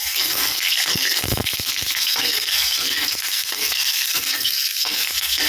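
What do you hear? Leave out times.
Chopped onions sizzling in hot oil in a steel wok.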